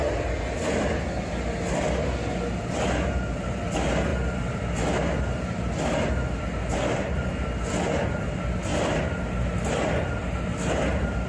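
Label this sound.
diesel generator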